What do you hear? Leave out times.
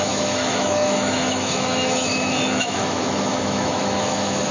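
Four-axis CNC woodworking machining center running, its circular saw blades spinning and cutting clamped wooden workpieces with a loud, steady machine noise.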